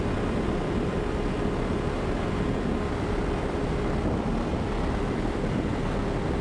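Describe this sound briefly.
Motorcycle engine running at steady cruising revs under heavy wind rush on the microphone.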